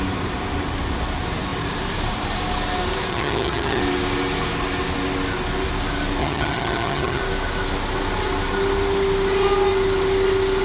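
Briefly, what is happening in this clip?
Two coupled Class 172 Turbostar diesel multiple units arriving and running slowly past as they brake to a stop.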